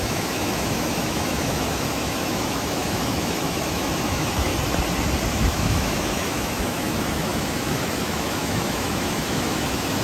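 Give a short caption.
Steady, even rush of a tall waterfall pouring into its pool, a dense hiss of falling water.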